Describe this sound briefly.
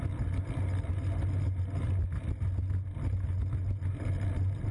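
Steady low rumble of a bicycle ride picked up by a seat-post-mounted GoPro Hero 2: road vibration and wind noise while riding on wet pavement.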